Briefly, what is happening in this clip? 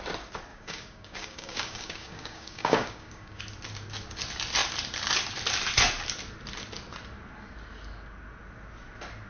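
Trading card pack being opened by hand: crinkling and tearing of the wrapping, with scattered clicks and taps of cards and plastic card holders.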